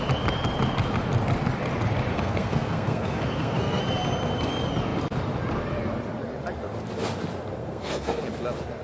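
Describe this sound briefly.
Hooves of a Colombian trocha mare beating on the hard track at trocha gait.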